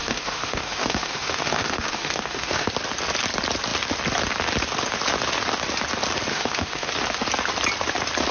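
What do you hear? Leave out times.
Steady rain pattering on a tarp shelter and the ground around it, a dense patter of individual drops.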